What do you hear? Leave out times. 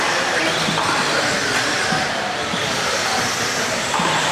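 Several electric RC buggies with 17.5-turn brushless motors racing on a dirt track: a steady hiss of motor whine and tyres on the surface. Faint whine tones shift up and down as the buggies speed up and slow.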